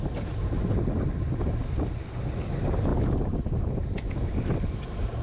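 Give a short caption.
Wind buffeting the microphone, with sea water lapping and slapping against the side of a small open boat.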